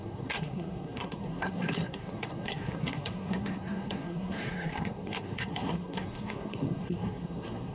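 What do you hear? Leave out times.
Scattered small clicks and taps of acrylic cutting plates, a metal die and cardstock being handled and fed through a manual die-cutting machine.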